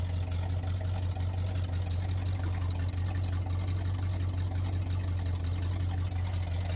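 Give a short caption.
1978 Ford F-150 4x4's engine idling steadily, an even low drone with no revving.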